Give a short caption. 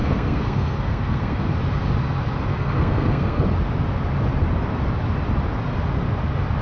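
BNSF double-stack intermodal freight train rolling past, its cars rumbling steadily over the rails.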